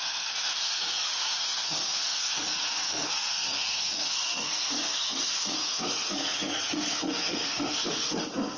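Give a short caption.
Steam railmotor's engine.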